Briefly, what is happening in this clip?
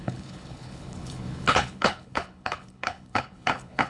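A wooden spoon working ground pork in a bowl.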